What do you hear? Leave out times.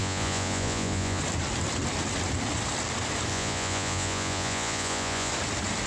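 Steady rain.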